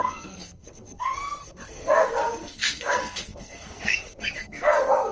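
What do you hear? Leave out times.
Newborn piglets squealing and grunting in short, irregular calls, many in quick succession and some rising or bending in pitch, from a freshly farrowed litter.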